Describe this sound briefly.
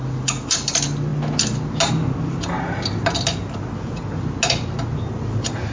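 Hand wrench clicking against metal as a prevailing-torque lock nut is run down on the engine's top motor mount bracket.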